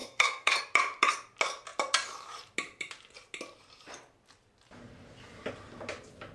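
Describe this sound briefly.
Cooking at a gas hob: a metal pot and utensils clattering, and a spoon stirring and scraping in the pot.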